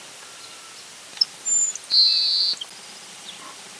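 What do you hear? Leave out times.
Wild birds calling over a faint steady hiss of open country: scattered short high chirps.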